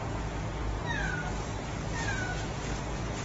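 Three short, high-pitched animal cries, each falling in pitch, about a second apart, over a steady low hum.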